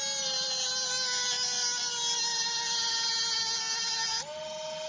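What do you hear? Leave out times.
Dremel rotary tool cutting through a metal pipe: a high motor whine over a loud hissing grind. The pitch sags each time the tool bites into the metal and jumps back up when the load eases, several times over.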